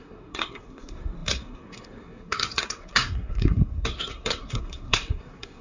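Metal tools tapping and prying at a PlayStation 2's steel shield as brass connector prongs are knocked out, giving a scattering of sharp metallic clicks and clinks, sparse at first and busier from about halfway, with a few duller knocks in the middle.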